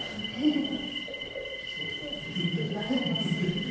weichselstr, ohrenhoch - passage, by seiji morimoto
01.02.2009 15:45, recording based on a performance by artist seiji morimoto. installation at ohrenhoch, a gallery specialized in sound. people entering the room, talking, microphone close to a little speaker.
Berlin, Deutschland, 1 February 2009